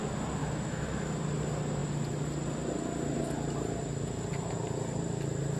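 Steady outdoor background of insects trilling, over a low steady hum.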